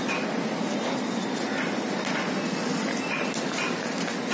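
A sheet of paper being handled and folded, giving a few short, crisp crackles over a steady background hiss.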